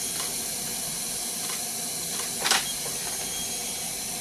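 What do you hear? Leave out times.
Kitchen tap running into a glass bowl in a stainless steel sink, a steady rush of water.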